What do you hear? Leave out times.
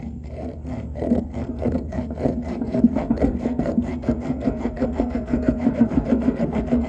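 Victorinox Swiss Army Hiker pocket knife's small wood saw cutting damp wood in quick back-and-forth strokes.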